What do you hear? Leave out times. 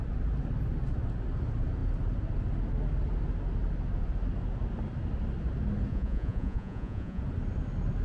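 Steady city road traffic: cars passing on a busy multi-lane road, heard as a constant low rumble with no pauses.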